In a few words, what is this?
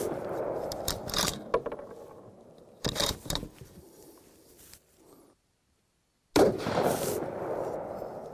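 rifle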